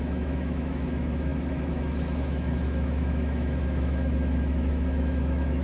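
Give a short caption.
Aircraft pushback tug's engine running steadily under load as it moves a Boeing 787-10 by its nose-gear towbar: a deep, even hum with a thin steady whine above it.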